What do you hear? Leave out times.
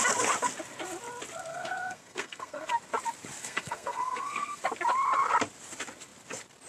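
Chickens clucking.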